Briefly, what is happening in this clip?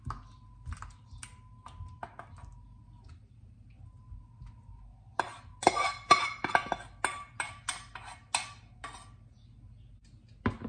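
Utensil scraping and clinking against a pan as a thickened sweet potato mixture is emptied into a baking tray. A few light knocks come first.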